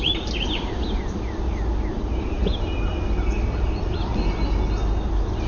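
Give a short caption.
Wild birds singing and chirping over a steady low rumble.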